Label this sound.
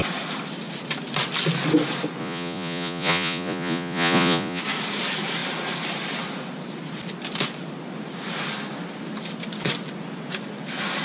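concrete mixer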